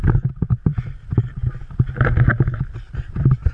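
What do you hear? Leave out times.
Irregular thumps and knocks from a body-worn action camera jostling as its wearer runs, with low wind rumble on the microphone.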